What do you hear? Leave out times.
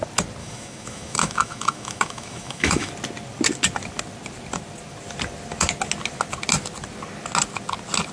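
Scattered small clicks and taps of a flathead screwdriver and fingers working a main jet out of the float bowl of an Edelbrock 1406 four-barrel carburetor. The clicks come irregularly, in small clusters.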